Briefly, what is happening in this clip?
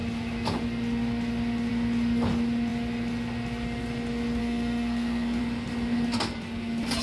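Garbage truck's hydraulic compactor running: a steady whine from the packer's hydraulics with the truck's engine under load, broken by a few sharp metallic clicks and knocks as the packer panel moves through the hopper.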